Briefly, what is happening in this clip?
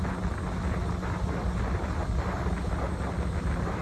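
Heavy wind rush on the microphone over a Honda CB1000R's inline-four engine running at highway speed. The engine's low steady note sinks slightly as the bike slows from about 130 to 110 km/h.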